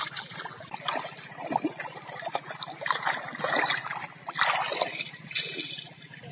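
Shallow, muddy pond water splashing and sloshing in irregular bursts as hands scoop and churn the mud on the bottom.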